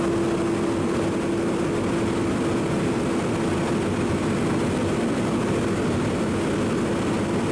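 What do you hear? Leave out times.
Fire engine's diesel engine running steadily.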